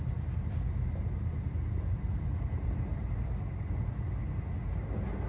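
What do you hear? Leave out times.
Running noise of a Meitetsu limited express train heard inside the passenger car: a steady low rumble of wheels on rail with a faint constant high tone.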